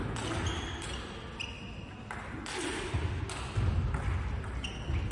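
Table tennis rally: the ball clicking off the rackets and bouncing on the table about every half second, with short high squeaks of shoes on the court floor.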